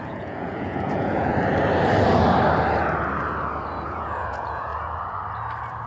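A vehicle passing on the road: tyre and engine noise swells to a peak about two seconds in, then slowly fades away.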